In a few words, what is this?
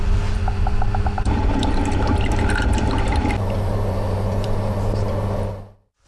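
espresso machine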